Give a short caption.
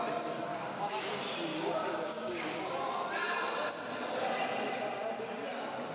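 Badminton rally: rackets hitting the shuttlecock with repeated sharp smacks at an irregular pace, echoing in a large indoor hall.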